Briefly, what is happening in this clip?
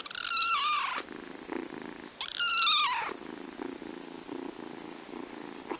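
Domestic cats and kittens meowing, several different animals one after another, each meow a drawn-out call that rises and falls in pitch. The last few meows are shorter and higher, from a kitten.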